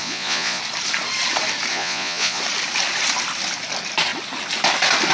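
Water splashing and churning as large fish thrash at baited lines in a pen, with a few sharp, louder splashes in the last second and a half.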